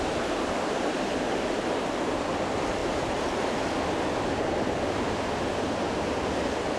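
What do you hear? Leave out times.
Fast river water rushing over rocks in a steady noise.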